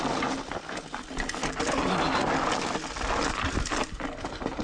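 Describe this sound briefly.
Trek Slash 8 mountain bike descending a steep, loose rocky trail.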